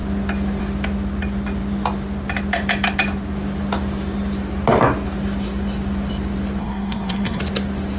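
Light clinks and taps as an electric coffee grinder is knocked against a glass jar to shake out ground dried hot-pepper powder: a few quick taps around three seconds in and the loudest knock about five seconds in. A box fan hums steadily underneath.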